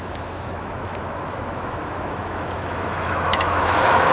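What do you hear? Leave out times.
Street traffic: a vehicle passes.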